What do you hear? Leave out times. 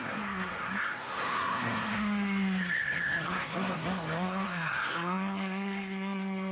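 Rally car engines revving hard, their pitch climbing and dropping with gear changes and lifting off, with short tyre squeals as the cars slide through a tight bend. Several cars pass one after another, joined by cuts.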